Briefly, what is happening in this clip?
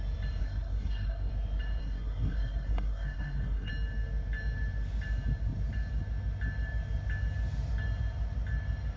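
Diesel locomotives of a freight train, a Canadian Pacific unit and a Kansas City Southern-painted unit, rumble past at close range, growing gradually louder as they approach, with repeated clicks from the wheels and rails.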